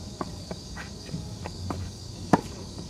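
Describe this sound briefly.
Tennis ball struck by racket strings during a rally.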